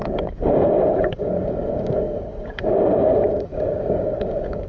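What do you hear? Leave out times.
A snorkeler breathing through a snorkel, heard through the camera held underwater.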